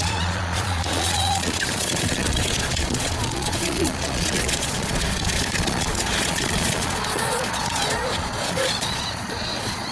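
Hard plastic wheels of a Little Tikes Cozy Coupe ride-on toy car crackling and rattling over rough asphalt as it is pushed along, with faint voices in the background.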